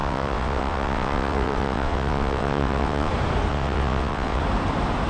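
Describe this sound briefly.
Steady road traffic on a busy city street: cars and other vehicles running past in a continuous low rumble.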